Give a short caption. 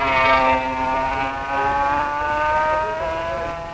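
Racing motorcycle engine at high revs.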